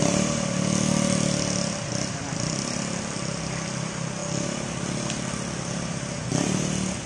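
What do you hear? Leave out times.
An engine running steadily at low speed, with faint voices.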